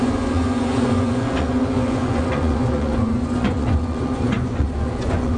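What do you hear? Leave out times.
Gradall G3WD telescoping-boom excavator running steadily under load with a strong, even hum, as it digs a bucket of dirt and dumps it into a steel dump-truck bed.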